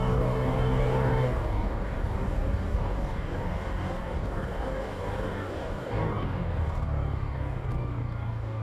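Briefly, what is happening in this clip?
Yamaha Cygnus Gryphus scooter's single-cylinder engine pulling away and easing off several times, its note rising and falling in pitch, over steady road and wind noise.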